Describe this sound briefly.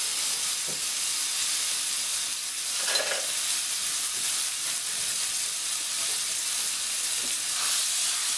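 Ground pork sizzling as it fries in a hot nonstick frying pan.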